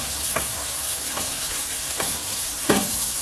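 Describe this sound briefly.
Diced pork and mixed vegetables sizzling in a reducing sauce in a nonstick wok while a wooden spoon stirs them, with a handful of short knocks of the spoon against the pan.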